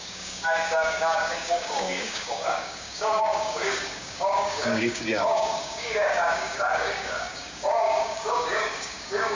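People talking indistinctly, with no clear words.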